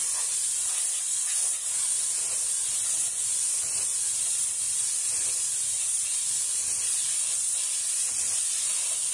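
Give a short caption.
High-pressure washer jet spraying water in a steady, loud hiss as it blasts oily grime off the steel underside, chassis and wheels of a fuel-oil tanker truck.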